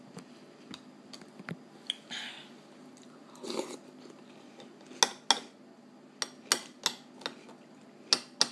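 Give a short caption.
A metal spoon clinking and scraping against a ceramic cereal bowl, with crunchy cereal being chewed between spoonfuls.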